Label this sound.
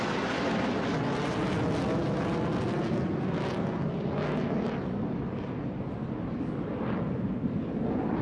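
jet engine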